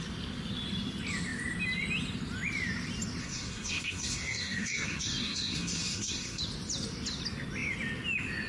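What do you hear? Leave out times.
Small birds chirping and singing, with many overlapping fast trills and short calls, over a faint steady background hiss.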